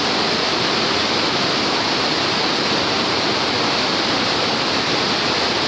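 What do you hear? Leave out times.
Steady roar of Niagara Falls' water pouring down and churning in the river below.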